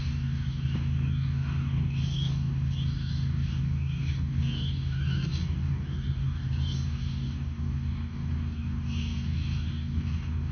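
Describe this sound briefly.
Outdoor ambience of many short bird chirps and calls scattered over a steady low hum.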